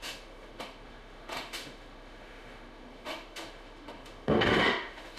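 Metal clicks and clinks from an arm-wrestling back-pressure rig loaded with 50 kg of weight plates during a single strict lift. One loud metallic clatter comes about four seconds in and lasts about half a second.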